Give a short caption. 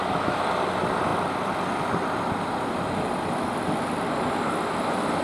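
Beechcraft King Air 200 twin turboprop engines (Pratt & Whitney PT6A) running at taxi power: a steady turbine whine with propeller drone.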